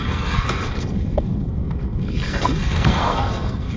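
Water lapping against a plastic kayak hull over a low, steady rumble, with one sharp knock about three seconds in.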